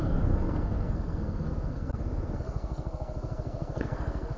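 A 125 cc scrambler motorcycle's engine, heard from the rider's own bike, easing off from higher revs to a low, pulsing putter as the bike slows.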